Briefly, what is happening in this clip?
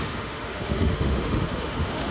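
Segway Ninebot GoKart Pro electric go-kart driving along an asphalt street, heard as a steady rush of wind on the microphone and road noise.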